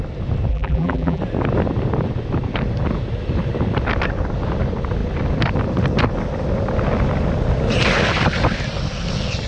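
Longboard wheels rolling on asphalt under heavy wind buffeting on the microphone, with scattered clicks from the road surface. About seven and a half seconds in, a two-second hissing screech as the rider does a hand-down slide, the urethane wheels sliding sideways across the asphalt, cut off sharply at the end.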